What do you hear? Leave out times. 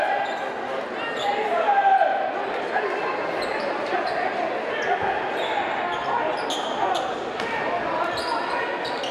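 A basketball bouncing on a hardwood gym floor, with short sharp knocks scattered throughout, over the steady chatter of a crowd of spectators in a gymnasium.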